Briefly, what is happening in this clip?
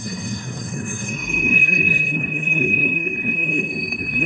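Empty steel-service flatcars of a long freight train rolling past on a curved wye track.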